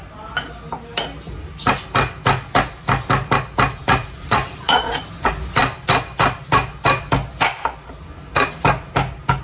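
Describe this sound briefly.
Pestle pounding in a small metal mortar.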